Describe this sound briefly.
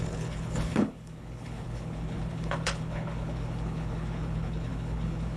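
Steady low electrical hum from the workshop, broken by a handful of sharp metallic clinks and knocks of things being handled.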